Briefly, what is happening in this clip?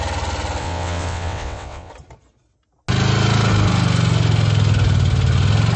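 Air-cooled 2.0 L flat-four engine of a 1982 VW Vanagon running, in two clips.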